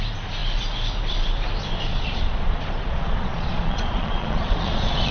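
Birds chirping now and then over a steady background of noise with a low hum.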